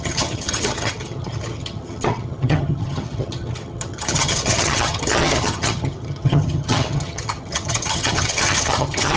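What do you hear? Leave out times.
Trading-card pack wrappers crinkling and tearing open, and cards being slid and handled, in crackly bursts with short pauses. A few soft low knocks come now and then.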